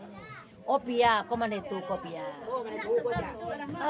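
Speech only: people talking and chattering, with one voice rising loudest about a second in.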